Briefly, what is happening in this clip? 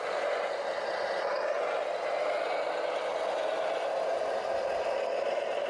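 Scale-model RC Volvo wheel loader working: a steady whine from its electric motors and hydraulic pump, shifting a little in pitch as the arms and drive are worked, with rattling and scraping over gravel and rock.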